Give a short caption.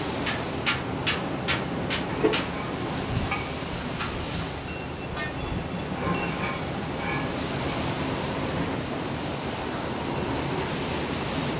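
Steady rumble and rushing noise of a ship under way on the water.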